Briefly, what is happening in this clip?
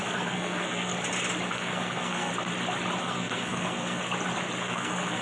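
Aquarium filter running: a steady rush of moving water over a constant low hum.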